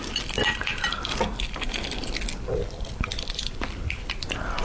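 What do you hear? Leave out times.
Shell of a cooked fertilized egg (huozhuzi) being cracked and peeled off by hand: an irregular run of small crackles and clicks as shell pieces break away.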